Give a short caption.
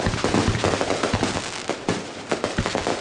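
Weco 500g consumer firework cake firing a rapid barrage: a dense stream of launch thumps and bursting, crackling stars.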